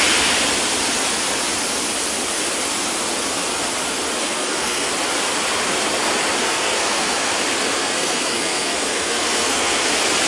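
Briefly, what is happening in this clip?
Ocean waves and surf from a field recording, played back over loudspeakers into a lecture hall.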